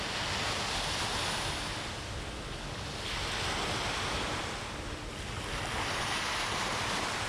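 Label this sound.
ocean waves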